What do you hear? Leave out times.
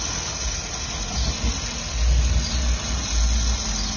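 Electric rotisserie motor turning a spit over a charcoal kettle grill, a steady mechanical running sound with a constant hiss. A few low rumbles come through.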